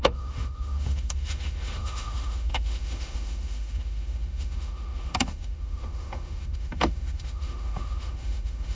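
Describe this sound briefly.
A Phillips screwdriver backing small screws out of plastic dash trim, with scattered light clicks and rattles and a few faint short squeaks, over a steady low hum.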